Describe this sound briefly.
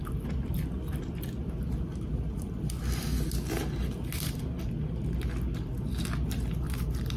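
A person chewing a lettuce wrap with grilled pork neck.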